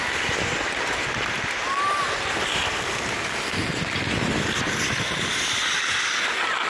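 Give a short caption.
Ice skate blades scraping and carving across a bandy rink, with scattered sharp clicks of bandy sticks striking balls.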